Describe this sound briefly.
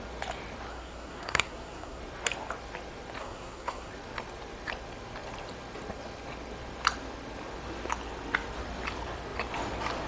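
A person chewing and biting food close to a clip-on microphone, with scattered sharp crunches and mouth clicks over a faint steady low hum.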